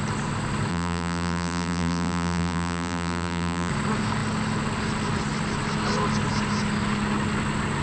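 A steady low motor hum with a continuous high-pitched buzz above it.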